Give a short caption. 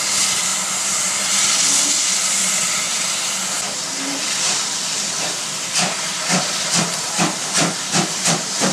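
Steam locomotives standing with a steady hiss of escaping steam.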